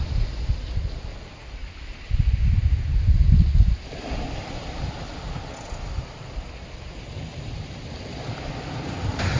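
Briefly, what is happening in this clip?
Wind rumbling unevenly on the microphone in gusts, with a few faint scattered clicks.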